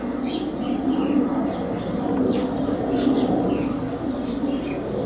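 Small birds twittering in many short, falling chirps over a steady low drone from a jet aircraft flying high overhead.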